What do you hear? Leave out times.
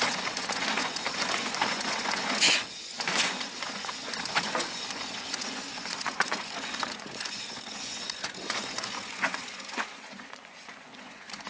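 Mountain bike riding a dirt forest trail: tyres rolling over dirt and roots, with the chain and frame rattling and the freewheel hub ticking.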